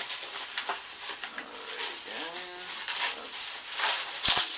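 Bubble wrap and cardboard packing rustling and crinkling as a box is unpacked by hand. A brief squeaky whine comes about two and a half seconds in, and a sharp knock near the end.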